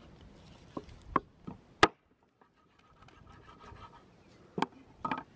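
Knife cutting raw lamb on a wooden cutting board, the blade knocking against the board about six times, loudest about two seconds in, with soft scraping between the knocks.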